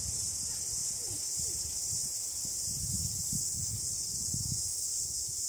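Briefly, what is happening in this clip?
Steady high-pitched insect chirring in the outdoor background, over irregular low rumbles.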